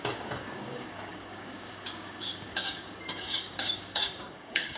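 Metal ladle scraping and clinking against a steel wok in a quick run of short strokes, mostly in the second half, as the last of the curry is scooped out.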